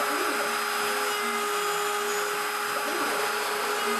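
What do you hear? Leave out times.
WorkBee CNC router's spindle running as a small end mill cuts 6061 aluminium: a steady high whine over the hiss of cutting, without a break.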